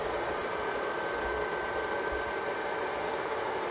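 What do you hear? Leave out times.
TOS R5 metal lathe running steadily with a finned kart cylinder spinning in the chuck, a boring bar taking one more cut in the bore. The machine noise is even throughout, a constant hum with a few steady whining tones over it.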